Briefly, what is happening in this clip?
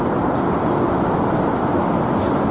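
Steady mechanical rumble of a rail yard with a faint constant high whine over it.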